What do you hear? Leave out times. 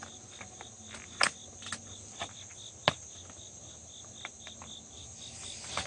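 Insects drone steadily with a high, even tone. Over them come scattered sharp metal clicks and clinks as fence tools, chain and wire are handled.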